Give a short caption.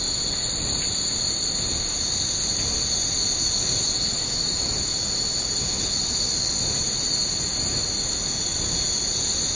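Loud, unbroken, high-pitched chorus of insects, steady with no pauses.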